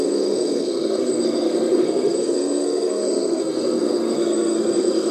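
Radio-controlled 10x10 hydraulic crane dump truck running its hydraulic pump steadily as the loader crane slowly lifts a load of about 3.2 kg near its limit, together with the model's simulated engine sound. A steady thin high whine runs over it, and the hum wavers slightly in pitch a second or so in as the load comes on.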